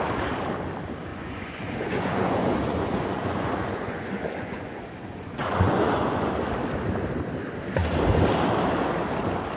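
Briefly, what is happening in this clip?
Small sea waves breaking and washing up over a beach of rounded pebbles.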